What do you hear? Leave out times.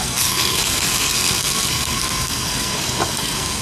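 Aloo paratha sizzling in melted fat on a flat tawa griddle.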